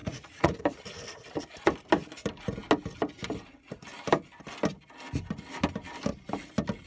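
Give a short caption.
A phone and a plastic cup on a string knocking, scraping and rubbing against the wooden sides of a narrow wall cavity, in an irregular run of clicks and scrapes with a couple of brief pauses.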